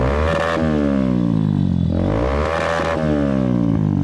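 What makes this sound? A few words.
motorcycle exhaust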